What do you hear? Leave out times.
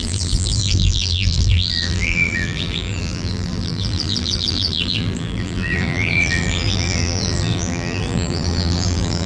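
Several birds chirping and singing over a low, steady rush of water.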